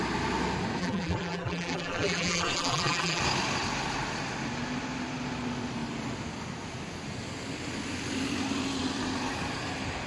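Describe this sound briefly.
Double-decker buses driving past close by on a city street, their engine and tyre noise swelling and fading as each one passes.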